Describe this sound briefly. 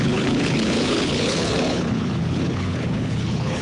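Motorcycle engines running loudly.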